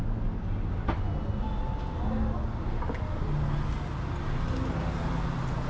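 City street ambience: road traffic running past, with passers-by talking and a couple of short clicks.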